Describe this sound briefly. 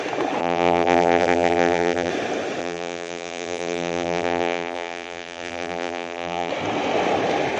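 Small sea waves breaking and washing up a beach.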